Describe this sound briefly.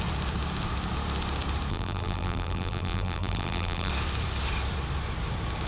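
Motorbike engine running steadily under way, with road and wind noise from the ride.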